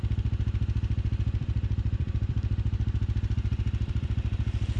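Snowmobile engine idling steadily with an even, rapid pulsing beat.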